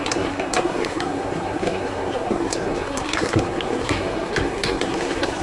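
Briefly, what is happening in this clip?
Hands massaging a thick chermoula marinade into a whole raw chicken in a glass bowl: faint, scattered wet squelches and small smacks.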